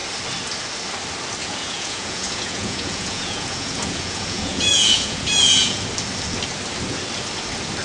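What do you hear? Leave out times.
Steady rain falling in a thunderstorm.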